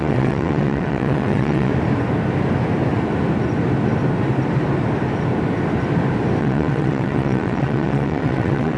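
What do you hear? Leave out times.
HGV container lorry on the move, heard from inside the cab: a steady engine drone with road and tyre noise.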